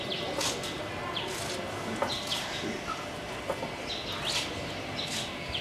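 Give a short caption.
Repeated short, crisp snips of leaves being sliced against the curved blade of a boti, with birds chirping around.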